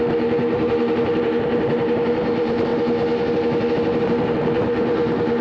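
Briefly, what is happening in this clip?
Twin Yamaha 75 hp outboard motors running steadily at cruising speed, an even engine drone held at one pitch throughout, over the rush of water and spray from the wake.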